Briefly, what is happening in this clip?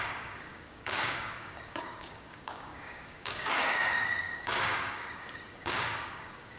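A basketball bouncing on the court floor and banging off the backboard and rim, each knock echoing around the large empty gym, with a few short squeaks.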